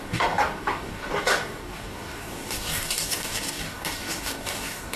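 Metal kitchen utensils and a pan clinking and knocking against a steel counter and chopping board: a handful of sharp knocks in the first second and a half, then lighter clatter.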